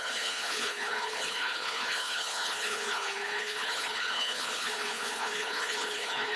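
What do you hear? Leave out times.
Electric hand planer running steadily while planing the edge of a wooden door, a loud motor whine with the rasp of the cut.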